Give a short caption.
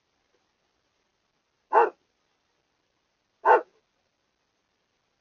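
Small dog barking.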